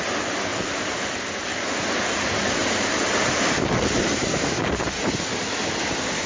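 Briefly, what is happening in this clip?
Derecho's straight-line thunderstorm winds blowing hard through trees, buffeting the microphone.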